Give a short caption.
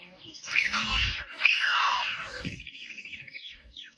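Bird chirping.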